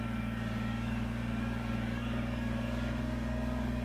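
Kubota compact tractor's diesel engine running steadily at working speed while the tractor reverses and the backhoe bucket curls in, dragging the machine backwards out of deep mud.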